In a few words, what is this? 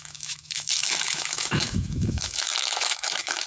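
booster pack wrapper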